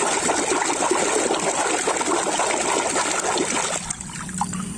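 Water sloshing and splashing as a hand swishes a plastic toy crab back and forth in a tub of water, easing off about four seconds in.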